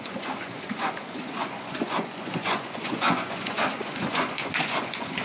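A ridden horse's hoofbeats on soft arena dirt: a run of soft, irregular thuds, several a second.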